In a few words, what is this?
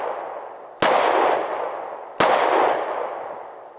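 pistol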